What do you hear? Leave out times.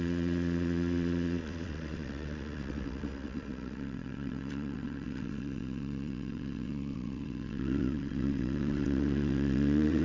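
Suzuki GSX-R sportbike's inline-four engine running under the rider.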